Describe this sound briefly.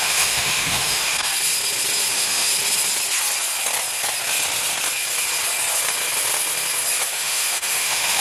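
Motorized yard-work tool running at steady high speed.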